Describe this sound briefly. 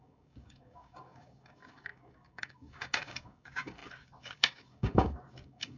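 Plastic case of a remote control being pried apart with a screwdriver.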